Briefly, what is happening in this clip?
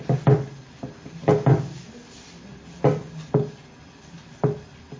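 Hands working a heap of steamed vermicelli on a large ceramic platter, lifting and dropping it.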